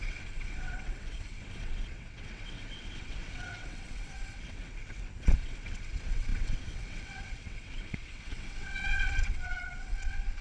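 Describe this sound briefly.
Wind buffeting the camera microphone and knobby tyres rumbling on a mountain bike descending a dirt singletrack.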